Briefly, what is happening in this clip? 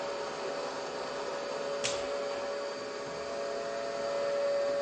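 Bridgeport J-head milling machine running with a boring head in the spindle: a steady motor hum.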